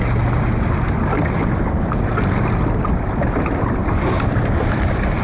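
Gusty wind buffeting the microphone over water lapping against a kayak hull, with scattered light ticks.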